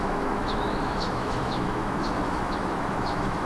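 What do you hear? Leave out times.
Steady, loud rumble of a vehicle engine or street traffic.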